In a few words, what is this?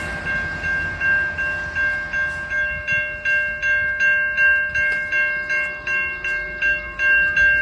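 train and crossing bell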